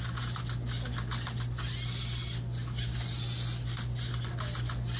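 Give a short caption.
LEGO Mindstorms EV3 Rubik's Cube robot at work.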